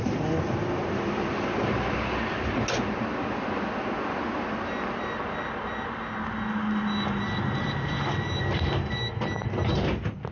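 Tram heard from inside as it pulls away from a stop: a clunk at the start, then steady rumbling running noise, with a high steady whine joining about six and a half seconds in and a loud thump about nine and a half seconds in.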